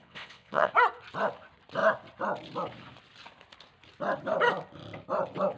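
A dog barking repeatedly, in quick runs of several barks with short pauses between runs.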